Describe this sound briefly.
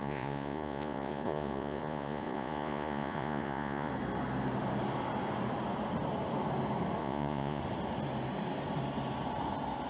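Fairground observation-tower ride running as its ring-shaped gondola climbs the mast: a steady mechanical hum with a thin whine.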